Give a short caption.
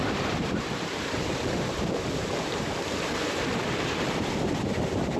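Wind buffeting the microphone over the wash of waves around a sailboat under sail with no engine running.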